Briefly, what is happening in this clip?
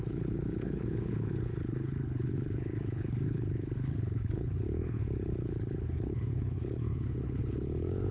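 SSR pit bike's small single-cylinder four-stroke engine running steadily while it is ridden through tall grass.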